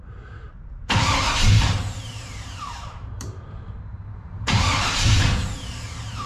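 A 1994 Chevy C/K1500 pickup's starter cranking the engine in two short bursts of about two seconds each, each ending in a falling whine as the starter spins down, with a click between them. The key is let go too soon and the engine does not catch.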